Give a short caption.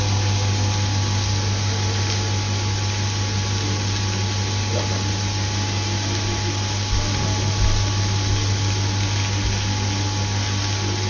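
Steady low machine hum over an even hiss, from chicken breasts frying in a cast-iron grill pan on the hob.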